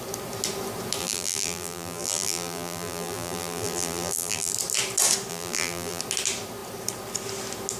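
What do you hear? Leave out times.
Plastic shrink-wrap on a LOL Surprise ball being torn and peeled off by hand.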